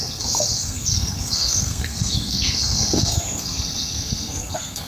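Small birds singing continuously, high-pitched chirping, over a low background rumble of outdoor noise.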